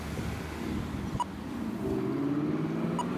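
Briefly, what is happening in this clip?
Motor engines running and revving up and down.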